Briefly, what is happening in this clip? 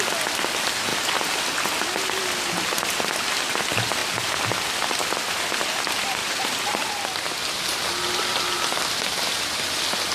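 Steady rain falling on a pond's surface, a constant patter with scattered drip ticks.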